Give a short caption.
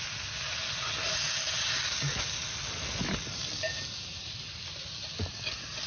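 Pike frying in a cast iron pan: a steady sizzle.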